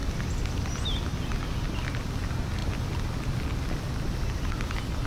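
Outdoor ambience on an open field: a steady low rumble with faint scattered ticks, and one short high chirp about a second in.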